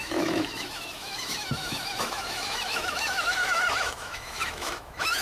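Axial SCX10 RC crawler's 21-turn Traxxas brushed electric motor and drivetrain whining, the pitch wavering up and down with the throttle as it works through snow. Near the end it goes to full throttle with a much louder, harsh whine.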